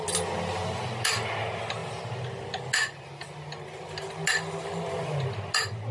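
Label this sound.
drill press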